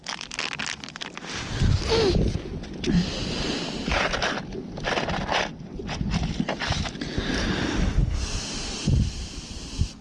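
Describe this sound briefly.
Crinkling of a clear plastic bait packet and rustling of thick gloves as hands open and handle it: irregular crackles and clicks throughout.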